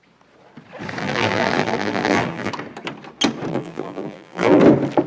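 Roller shutter of a fire truck's equipment compartment rattling as it is pushed open, followed by a few clicks and a loud metallic clunk about four and a half seconds in.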